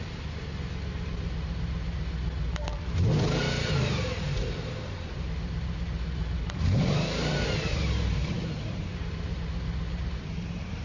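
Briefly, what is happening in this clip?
Supercharged Audi RS4 B7 4.2-litre V8 starting up with a loud flare.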